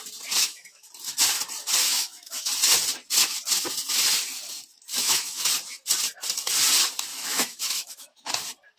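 Plastic shopping bags rustling and crinkling in irregular bursts as frozen food packages inside them are handled.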